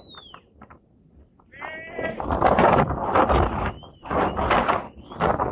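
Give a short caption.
A shepherd's whistle giving commands to a working sheepdog.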